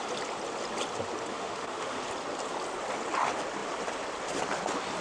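Shallow rocky stream rushing steadily, with a short splash about three and a half seconds in as a rubber sluice mat is lifted out of a bucket of rinse water.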